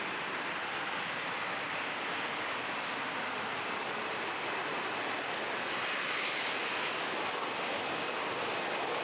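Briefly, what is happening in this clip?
An airliner's engines passing close by.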